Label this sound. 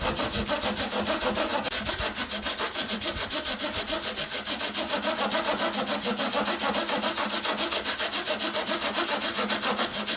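handsaw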